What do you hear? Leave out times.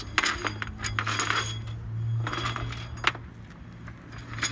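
Metal rollers of a playground roller slide rattling and clinking several times as a toddler shuffles and pulls himself down it, over a steady low hum.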